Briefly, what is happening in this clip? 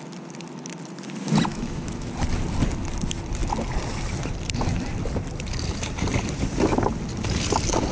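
Steady low hum with a few scattered light ticks.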